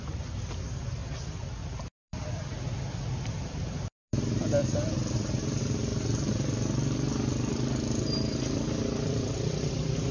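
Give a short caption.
People talking in the background over a steady low rumble.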